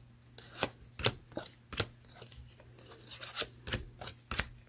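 Stiff new playing cards, sticking together, being pulled apart and handled: a string of about ten sharp, irregular clicks and taps.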